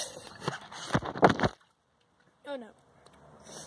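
Lemonade being drunk straight from a plastic bottle: a few knocks and loud gulping, slurping noises that cut off abruptly a little under two seconds in.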